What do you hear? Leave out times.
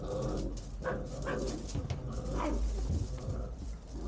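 Dutch Shepherd puppies yipping, barking and whimpering as they play-fight over a cardboard box.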